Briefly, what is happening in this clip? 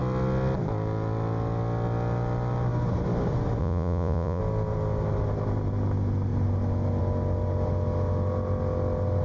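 Yamaha YZF-R7's 689 cc parallel-twin through an SC-Project exhaust, ridden on the road.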